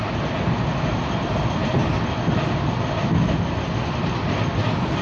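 Suburban electric train (elektrichka) running along the track: a steady rumble of the moving train with a few knocks of the wheels over rail joints.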